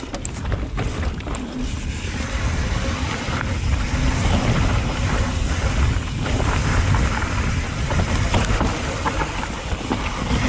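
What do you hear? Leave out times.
Wind rushing over the camera microphone and mountain bike tyres rolling fast over a dirt trail, with a few sharp knocks and rattles from the bike over bumps.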